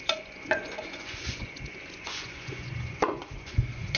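A spoon clinking and knocking against a clay cooking pot and a plate as pieces of cooked mutton are lifted out, with several irregularly spaced knocks.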